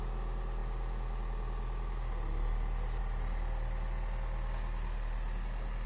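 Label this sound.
backhoe engine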